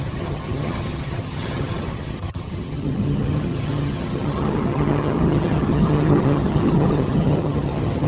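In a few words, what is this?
storm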